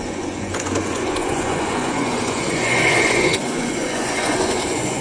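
Model train running on the layout track: wheels rolling with a steady rumble, and a faint motor whine about three seconds in.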